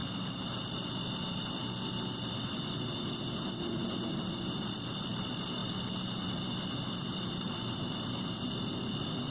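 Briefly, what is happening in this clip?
Steady chorus of night insects, a constant high-pitched trilling.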